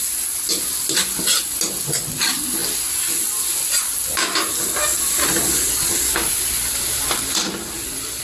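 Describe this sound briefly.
Chopped garlic and onion sizzling in oil in a metal wok, with a metal spoon repeatedly clicking and scraping against the pan as it stirs.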